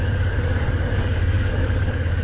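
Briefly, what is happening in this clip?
Motorcycle engine and exhaust running while riding.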